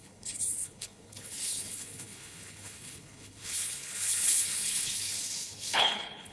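Hissing, rustling noise of something rubbing close to the microphone, then a single short kitten mew about five and a half seconds in.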